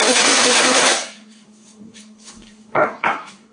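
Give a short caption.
Sandpaper rubbed by hand around the cut edges of a metal can to take off burrs.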